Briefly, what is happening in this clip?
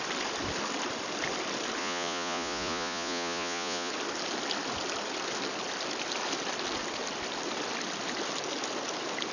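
River water running steadily, a constant even rush of flowing water.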